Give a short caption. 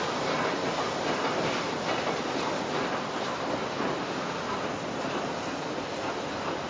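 A Durango and Silverton K-36 narrow-gauge steam locomotive works past close by, with a dense rhythmic exhaust and a steady high hiss.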